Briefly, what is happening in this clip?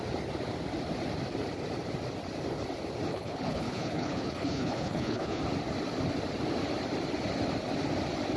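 Heavy ocean surf breaking and foaming white water rushing in, a continuous, loud rushing noise.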